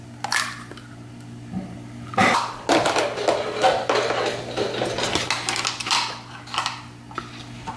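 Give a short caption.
Utensils and containers clinking and knocking against a stainless steel mixing bowl as protein pancake batter ingredients go in, in scattered sharp knocks with short gaps.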